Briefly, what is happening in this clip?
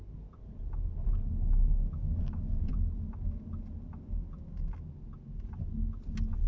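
Audi A4 Avant heard from inside its cabin as it pulls away and drives on: a steady low engine and road rumble that swells as the car moves off.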